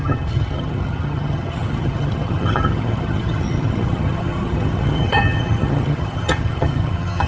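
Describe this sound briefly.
A handful of light metallic clinks and taps as the steel shaft and its bearing are slid into the cast gearbox housing of an Atlas Copco MD dryer gearbox, going in as a smooth fit.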